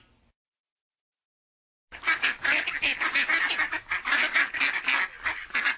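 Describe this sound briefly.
A large flock of ducks quacking and calling over one another in a dense, continuous chorus.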